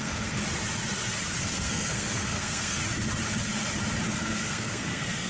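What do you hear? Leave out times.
Steady noise inside a car driving on a wet road in the rain: a low engine and tyre rumble with a steady hiss above it.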